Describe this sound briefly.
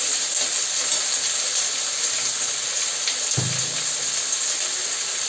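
Sliced onions, garlic, chillies and tomato sizzling in hot oil in a karahi, stirred with a metal spatula that scrapes and clicks against the pan. The sizzle slowly dies down.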